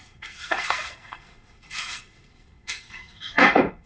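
A small cardboard pipe box being opened and handled by hand: a few brief, soft scuffs and rustles of the lid and packaging.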